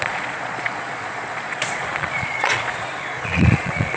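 Footsteps on paving stones, with one sharp click about two and a half seconds in and low bumps near the end.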